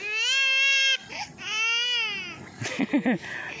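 A high-pitched voice giving two long, wavering, crying calls, each about a second long, followed by a few short spoken sounds near the end.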